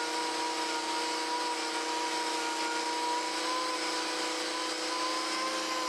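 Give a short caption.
Dual-action (DA) sander running steadily while sanding an edge of the model jet's fuselage.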